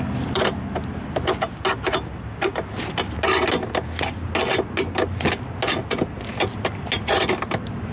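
Box-end wrench tightening a seat-bracket bolt to the car floor: a run of quick, uneven metallic clicks, several a second, as the wrench is worked in short strokes.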